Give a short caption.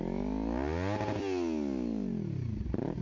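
Kawasaki Ninja 300's parallel-twin engine through an M4 full exhaust, revved while standing: it climbs from idle and falls back, gives two quick blips, revs up again.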